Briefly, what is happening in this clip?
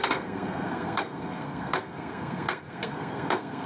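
Charcoal forge under forced air, with a steady rushing blower noise.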